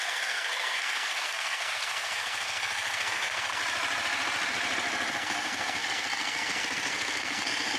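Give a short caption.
Ducati 1199 Panigale S Tricolore's 1198 cc L-twin idling steadily through a carbon-fibre Termignoni exhaust, with the lumpy, uneven beat of a big V-twin at idle.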